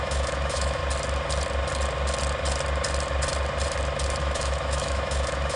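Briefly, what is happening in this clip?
Film projector running.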